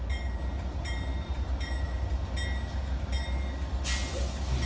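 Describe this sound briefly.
Amtrak GE P42DC diesel locomotives pulling a passenger train past at speed: a steady deep engine and rail rumble.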